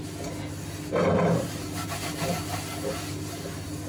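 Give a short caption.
Cloth rubbing over the bottom of an upturned Lodge cast iron skillet in a few short wiping strokes.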